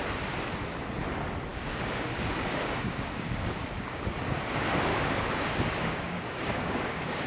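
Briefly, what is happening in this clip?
Ocean surf breaking on the shore.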